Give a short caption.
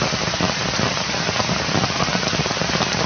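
Steady rain falling on forest leaves, an even hiss of countless drops at a constant level.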